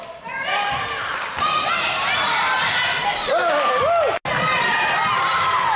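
Gym basketball game: spectators shouting and cheering over squeaking sneakers and the ball bouncing on the hardwood. Voices grow louder about one and a half seconds in. The sound drops out abruptly for a moment a little past four seconds in, then carries on.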